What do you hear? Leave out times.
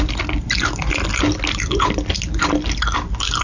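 Close-miked chewing of soupy, spicy tteokbokki: wet, sticky mouth sounds with a dense run of small irregular clicks as the rice cakes and fish cake are chewed.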